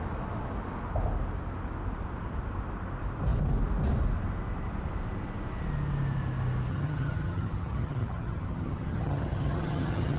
under the Viaduct, traffic sound
Sony PCM D50
9 April, 07:44